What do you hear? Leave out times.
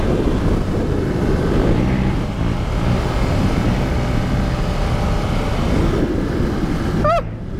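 Off-road motorcycle engine running under load, its pitch rising and falling with the throttle.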